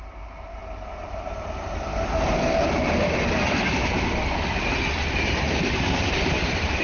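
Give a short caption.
Navjeevan Express passenger train with red-and-grey LHB coaches running past at speed, its wheels clattering and rushing on the rails.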